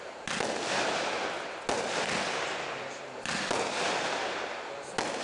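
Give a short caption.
Furor Blaster FC2020 fireworks cake (20 shots, 20 mm calibre) firing its shots one after another.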